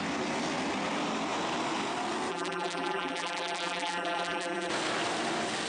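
A pack of dirt-track race trucks running at speed together, their engines blending into one steady, loud noise.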